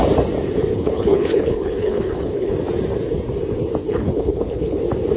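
Steady low rumble of rolling over asphalt while being towed along by a dog on a leash, with wind buffeting the microphone.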